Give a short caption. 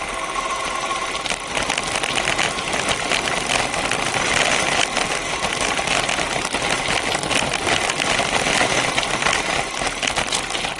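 Bicycle rolling quickly downhill on a gravel track: tyres crackling over loose gravel, with rapid clicking and rattling from the bike and its rear-mounted camera.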